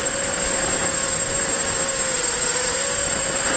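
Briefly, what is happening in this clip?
Brushless motors and propellers of a 250-size FPV racing quadcopter, recorded from its onboard camera.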